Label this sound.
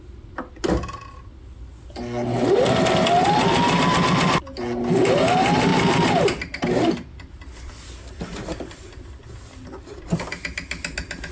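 sewing machine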